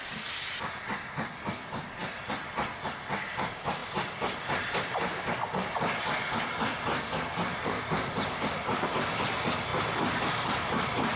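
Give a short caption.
Southern Railway S15 class 4-6-0 steam locomotive pulling away with a train.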